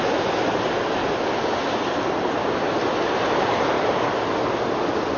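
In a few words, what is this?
ocean surf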